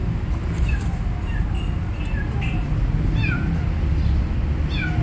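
Kittens mewing: a string of short, high, falling mews every half second or so, over a steady low background rumble.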